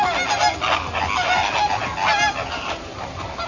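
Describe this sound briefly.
A flock of flamingos honking: many short, goose-like calls overlapping in a constant chatter.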